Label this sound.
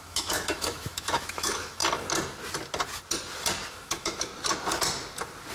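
ratchet wrench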